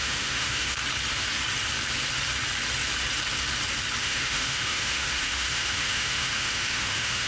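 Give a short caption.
Chicken pieces frying in a pan, a steady sizzle that slowly grows louder.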